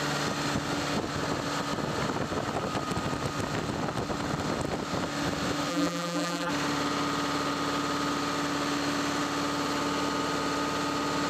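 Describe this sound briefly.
Caterpillar C4.4 four-cylinder diesel engine of a power unit running steadily.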